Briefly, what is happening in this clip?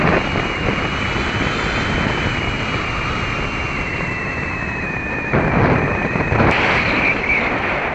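Small RC plane's electric motor and propeller whining in flight, heard from on board.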